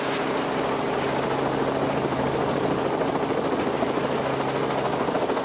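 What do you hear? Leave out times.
Robinson R44 helicopter in flight, heard from a camera outside the cabin.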